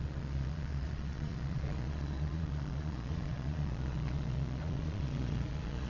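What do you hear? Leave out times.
Street traffic.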